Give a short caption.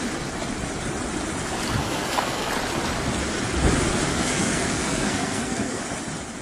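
Sea waves washing and churning.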